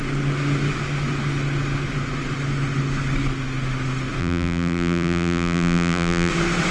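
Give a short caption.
Audi R8 V10 Spyder's 5.2-litre V10 through a Quicksilver aftermarket exhaust, driving on the open road.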